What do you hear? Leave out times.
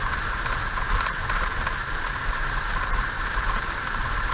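A car driving slowly on a gravel road, heard from inside the cabin: steady tyre and engine noise over a low rumble.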